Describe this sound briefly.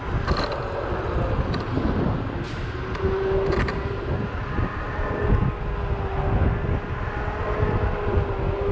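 Zero 10x electric scooter's hub motors whining in a steady tone that wavers slightly with speed, under heavy wind rumble on the microphone while riding.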